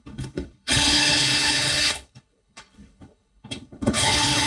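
Small cordless electric screwdriver running in two bursts of about a second and a half each, backing out two screws that hold the welder's circuit board. Small handling clicks come between the runs.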